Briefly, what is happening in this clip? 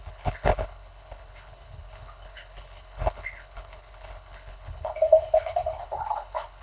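Beer being poured from a can into a glass.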